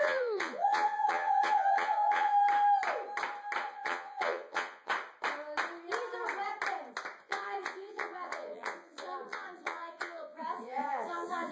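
Hands clapping in a brisk, steady rhythm, about three claps a second. Over it a woman's voice whoops up and down at the start, then holds one long high note for about three seconds, and excited voices talk and call out in the second half.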